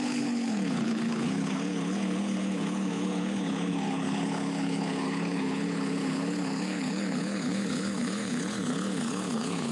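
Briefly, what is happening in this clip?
Duramax turbo-diesel V8 pickup at full throttle pulling a weight sled: loud.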